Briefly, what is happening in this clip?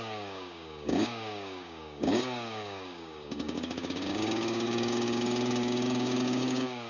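1996 Yamaha YZ125's single-cylinder two-stroke engine, fitted with a DLR silencer, running just after a cold start.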